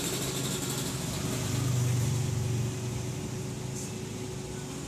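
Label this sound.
vehicle engine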